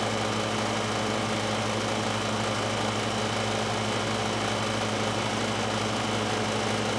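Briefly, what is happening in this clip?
Hermetic refrigeration compressor of a condensing unit running steadily on 240 volts, compressing air, with a constant low hum under an even hiss.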